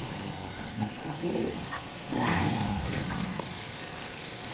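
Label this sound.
lion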